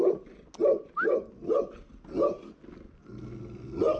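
A dog barking repeatedly, about two barks a second, then a pause and one more bark near the end.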